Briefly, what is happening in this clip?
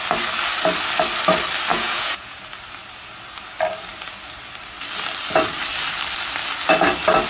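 Chopped vegetables frying in hot oil in a stainless steel pan, a steady sizzle, while a wooden spoon stirs them with scattered clicks and knocks against the pan. The sizzle jumps abruptly louder or quieter several times.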